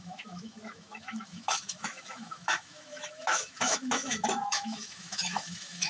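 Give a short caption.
Steel ladle stirring and scraping okra in a steel kadhai, with repeated metal clinks over a low sizzle of frying.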